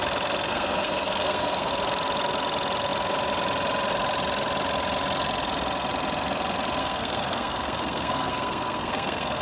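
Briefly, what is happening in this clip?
Skoda Octavia II's 1.4 TSI turbocharged four-cylinder petrol engine idling steadily, heard close up under the open bonnet.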